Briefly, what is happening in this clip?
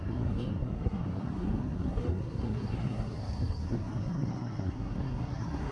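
Motorcycle engine running steadily at road speed, with wind and tyre noise on a rider-mounted binaural microphone.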